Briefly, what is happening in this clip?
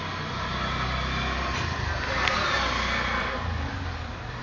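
A motor vehicle passing.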